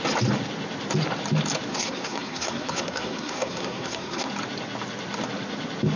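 Bearded dragon eating, with faint irregular crunchy clicks of its chewing and a few soft low knocks.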